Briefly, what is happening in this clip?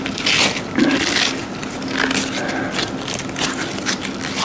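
Sticky gold-flake slime being kneaded and pulled apart by hand, giving faint, irregular sticky crackles and small pops.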